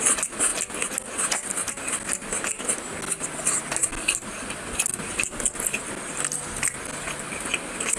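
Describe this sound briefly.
Close-miked chewing and eating of fried fish: a steady run of small wet smacks, clicks and light crunches from the mouth.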